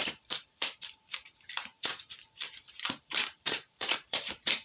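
A deck of tarot cards being shuffled by hand: a quick, regular swish of cards sliding over each other, about four strokes a second.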